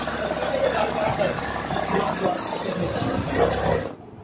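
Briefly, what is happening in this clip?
Sewing machine doing free-motion embroidery and running fast, a rapid even clatter of the needle.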